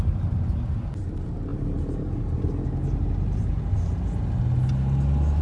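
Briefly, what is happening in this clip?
Steady low road rumble of a car's engine and tyres, heard from inside the cabin while driving.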